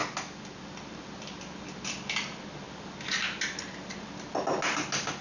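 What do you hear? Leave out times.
Eggs rapped against the rim of a white ceramic bowl and their shells cracked open, heard as short runs of quick, light clicks.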